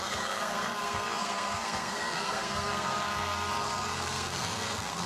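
Engines revving loudly, several at once, their pitch rising and falling without a break.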